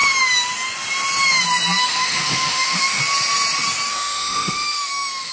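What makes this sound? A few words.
router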